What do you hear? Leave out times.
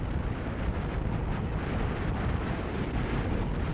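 Wind rushing over the camera microphone on a road bike descending at speed: a loud, steady buffeting rush with a faint steady hum underneath.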